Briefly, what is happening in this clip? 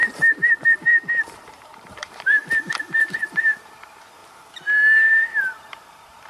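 Black woodpecker calling: several quick series of five to eight short, clear whistled notes with pauses between them.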